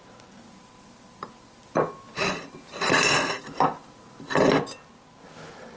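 China plate and bowls clinking and scraping on a wooden table as bait balls are handled and set down: about one and a half seconds in, a few sharp clicks and short rattles over about three seconds.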